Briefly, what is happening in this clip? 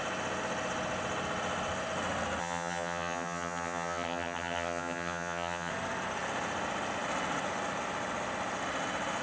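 Hydraulic excavator's diesel engine running steadily as it works the boom and bucket, with a tone that comes and goes.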